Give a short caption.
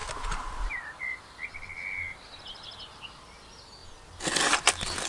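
Steel spade digging into clay soil, with repeated scrapes and chops of the blade.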